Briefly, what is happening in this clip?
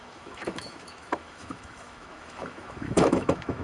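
Scattered knocks and clicks on an aluminium fishing boat as the angler moves and handles gear at the bow.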